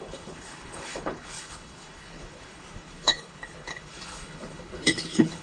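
Glassware clinking as pieces are picked up and knocked together: one sharp clink a little over three seconds in and two more close together near the end, each ringing briefly.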